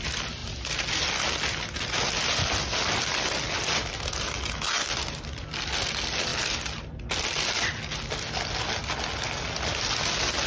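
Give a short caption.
Plastic packaging crinkling and rustling as a handbag in a clear plastic bag and white wrapping is handled, lifted out of a cardboard box and pulled open. A few sharp knocks stand out.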